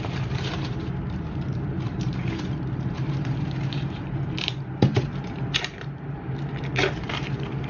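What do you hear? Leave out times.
Small household objects being picked up and set down on a tabletop: scattered light knocks and clinks, among them a pillar candle and a glass plate.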